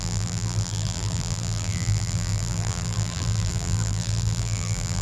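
Outdoor tree-canopy ambience: a steady low rumble and a steady high-pitched hiss, with a few faint short chirping calls scattered through.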